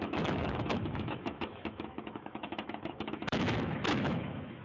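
Fireworks display: a dense run of rapid crackling bangs, with a few heavier booms in the last second and a half.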